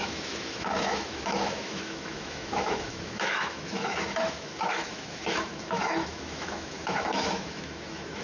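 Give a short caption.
Diced potatoes frying in oil in a pan, a steady sizzle.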